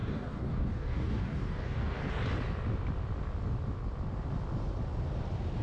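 Wind buffeting the microphone of a camera moving along a road, a steady low rumble with hiss above it that swells briefly about two seconds in.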